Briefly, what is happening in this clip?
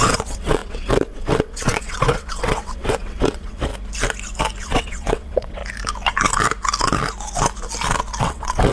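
Hard frozen ice cubes being bitten and chewed: a dense, continuous run of sharp cracks and crunches.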